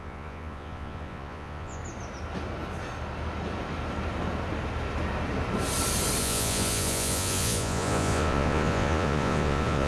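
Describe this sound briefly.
A pair of Class 68 diesel locomotives passing with their engines droning steadily, with a thin steady whine above.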